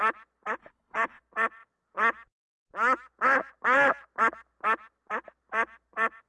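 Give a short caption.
Duck quacking in repeated runs, each opening with a few loud quacks and trailing off into softer, quicker ones, with short pauses between runs.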